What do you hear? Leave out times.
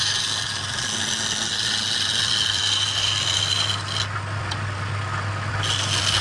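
A hand-held turning chisel scraping and cutting a spinning wooden blank on a wood lathe: a harsh, steady scraping hiss over the lathe motor's low hum.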